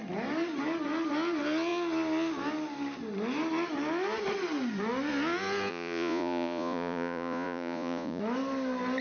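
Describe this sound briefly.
Sportbike engine revving hard, its pitch rising and falling again and again, while the spinning rear tyre screeches on asphalt during a burnout.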